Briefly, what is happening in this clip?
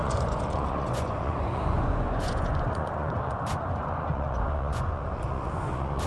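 Scraping and clicking as a hooked ladyfish is pulled in on the line and handled, the fish held in the hand and the lure worked loose. These scattered clicks sit over a steady low rumble.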